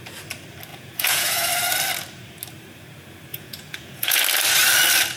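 Cordless power driver running twice, about a second each, with a short motor whine as it backs out the timing chain guide bolts.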